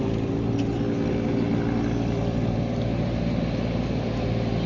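Boat engine running at a steady speed, an even drone with no change in pitch.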